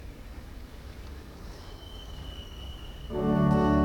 Organ concert Marienkirche - 6/7 Organ concert Marienkirche
06 Felix Bartholdy Mendelssohn_ Andante Tranquillo A-Dur & Andante D-Dur